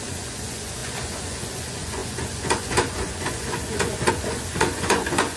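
Commercial deep fryer sizzling with baskets of food in hot oil: a steady hiss. From about two and a half seconds in, short clicks and clatter break in over it.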